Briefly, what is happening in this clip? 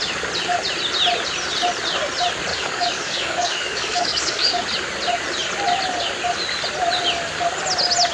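Coppersmith barbet giving its metronomic call.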